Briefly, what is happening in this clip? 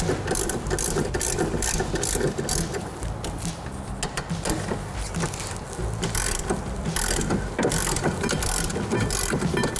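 Small hand ratchet with a 17 mm socket clicking in quick, repeated strokes as it backs out the loosened rear brake caliper bracket bolts.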